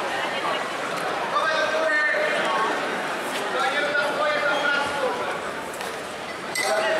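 Indistinct voices calling out in a large hall, in short spells, with one sharp click about six and a half seconds in.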